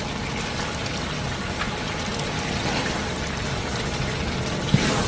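A large pot of chickpeas, tomatoes and green chillies in spiced liquid bubbling and simmering steadily on the fire, the chana pulao masala cooking down. A single short knock about four and a half seconds in.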